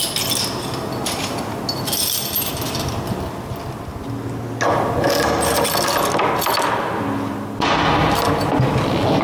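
A bunch of keys jangling, then a key sliding into a door's cylinder lock and turning, with sharp metallic clicks and rattles from about halfway through.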